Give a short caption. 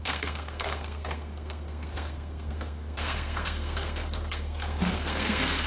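Clatter and knocks of a pizza tray being slid into a countertop air fryer oven and the door shut.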